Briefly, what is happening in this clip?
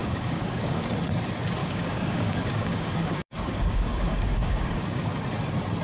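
Heavy rain pouring steadily.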